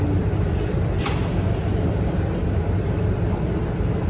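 Interior sound of a Scania K230UB single-deck bus under way at low speed, its five-cylinder diesel engine running with a steady low hum under road and rain noise. A single sharp click about one and a half seconds in.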